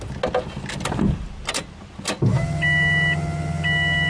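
A few sharp clicks of the key and ignition switch. About halfway in, a steady electric hum starts: the newly fitted Deatschwerks DW300 in-tank fuel pump priming with the ignition on. A dashboard chime beeps about once a second over it.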